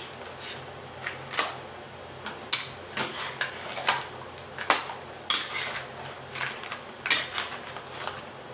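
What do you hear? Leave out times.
Metal spatula scraping and clanking against a stainless steel wok while crab pieces in salted-egg sauce are tossed and stirred.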